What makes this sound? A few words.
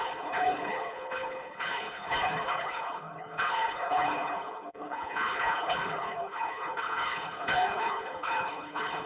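church bell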